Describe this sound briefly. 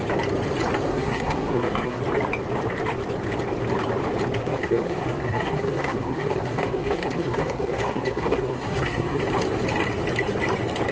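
A small machine running steadily, with a fine, fast rattle throughout.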